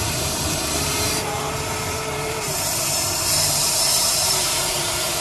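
Huina RC excavator's small electric motors whining as the arm and bucket dig and lift mud, over a steady low rumble. The whine shifts in pitch each time a movement starts and stops.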